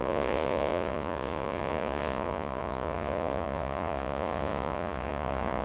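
Twin-engine business jet's turbofan engines at approach power as it flares just above the runway to land: a steady rush of engine noise.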